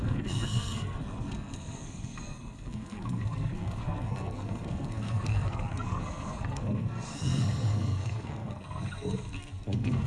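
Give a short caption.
Scuba diver breathing through a regulator, heard underwater.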